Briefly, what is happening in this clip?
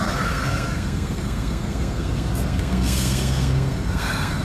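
A woman crying: three short sniffs and shaky, gasping breaths, a couple with a brief high squeak in them.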